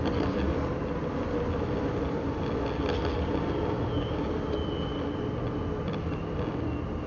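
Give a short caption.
Dual belt-driven brushless motors of a DIY electric skateboard, run in FOC mode, whining steadily under the rider, with the wheels rolling on a smooth floor.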